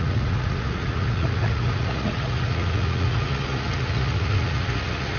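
A vehicle engine running steadily, a constant low hum with no change in speed.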